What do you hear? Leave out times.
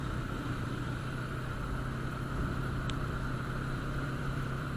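Motorcycle engine running at a steady cruise, a constant drone with even road and wind noise underneath.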